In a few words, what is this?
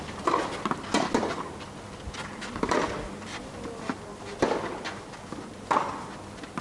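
tennis ball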